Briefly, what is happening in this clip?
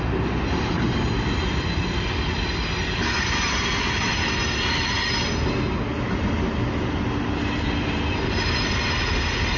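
CSX freight train rolling by on a curve: a steady rumble of the cars.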